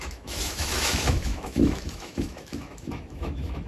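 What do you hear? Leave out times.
Handling noise from a ceiling light fitting wrapped in a plastic sheet: rustling and scattered small clicks.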